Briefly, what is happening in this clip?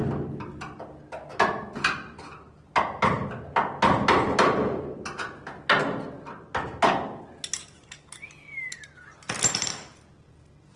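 Hammer blows on a steel punch at a 1965 VW Beetle's door hinge, driving out a pin.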